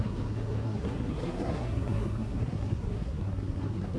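Steady wind noise on the microphone of a motorcycle riding at road speed in the rain, with the engine and tyres on the wet road running underneath.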